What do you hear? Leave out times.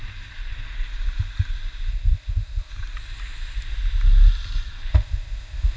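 Skis running over groomed snow with a steady hiss, and wind rumbling on the head-mounted action camera's microphone.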